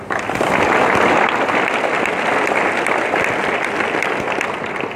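Audience applauding, starting just after the start and dying away near the end, with a few sharp nearby claps standing out in an even beat of about two to three a second.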